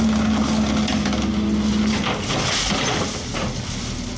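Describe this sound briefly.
Doosan DX140 wheeled excavator working a hydraulic concrete crusher jaw through reinforced-concrete rubble: irregular cracking and crunching of concrete breaking off the rebar, over the diesel engine, whose note rises and falls several times as the hydraulics take up load. The crushing strips the concrete from the steel so the rebar comes out clean for scrap.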